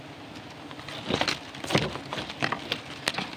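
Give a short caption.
Twigs and leaves crackling and rustling as a gloved hand handles a wild honeybee comb on its branch.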